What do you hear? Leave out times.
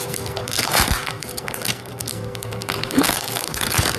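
Foil wrapper of a Pokémon trading-card booster pack crinkling and crackling in the hands as the cards are pulled out of it.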